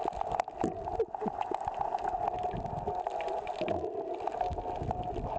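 Underwater sound picked up by a camera held below the surface: water gurgling and sloshing around it, with irregular knocks, over a steady hum.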